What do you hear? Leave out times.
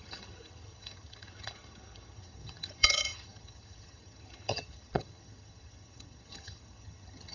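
A plastic piping bag full of glossy glitter slime and plastic charms being squeezed by hand, with faint crinkles and clicks.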